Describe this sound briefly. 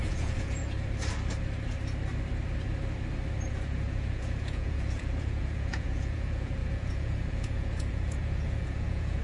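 Diesel engine and running gear of an SSP 110 SW ballast regulator, heard from on board as it travels along the track.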